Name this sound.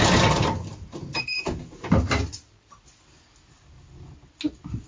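sewing machine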